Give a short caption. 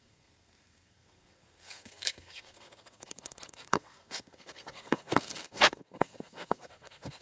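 A French bulldog puppy's claws scratching and scrabbling on a wooden surface right against the camera.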